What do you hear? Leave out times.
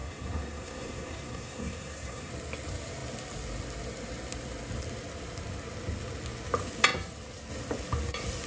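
Chopped onions sizzling in hot oil in a metal pot as they sauté toward brown, stirred with a wooden spoon that knocks and scrapes against the pot.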